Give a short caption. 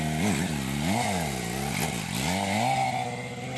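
Suzuki GSX-R600 inline-four engine held at steady revs during a wheelie.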